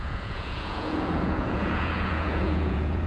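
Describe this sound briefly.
Wind buffeting the microphone, with a low rumble throughout.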